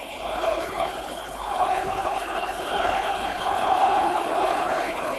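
Football crowd in the stands chanting together, a steady mass of voices.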